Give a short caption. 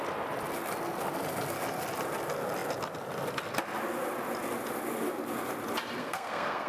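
Skateboard wheels rolling on smooth concrete, with the sharp clacks and slaps of the board popping, flipping and landing.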